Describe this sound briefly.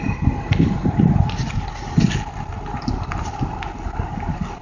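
Wind buffeting the phone's microphone in uneven low thumps and rumbles, over a faint steady tone.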